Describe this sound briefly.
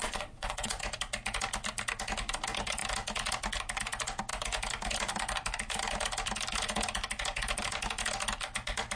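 Continuous typing on a Keychron K7 ultra-slim mechanical keyboard with Gateron low-profile blue switches: a dense, rapid stream of key clicks and keystrokes, broken by a few brief pauses.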